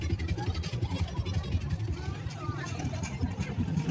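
Loud street-parade din: a steady low rumble with the voices of a crowd mixed through it.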